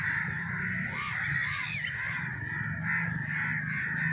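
Many birds calling at once in a steady, unbroken chorus.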